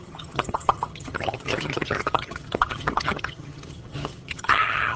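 Opossum eating chopped egg, with quick irregular wet smacking and clicking chewing sounds. A short breathy rush of noise comes near the end.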